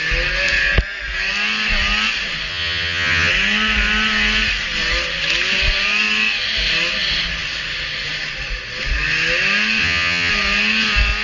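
Racing snowmobile's engine heard from on board, revving up in repeated climbs, holding high and easing off between them, about four times, over a steady hiss of track and snow with low thumps.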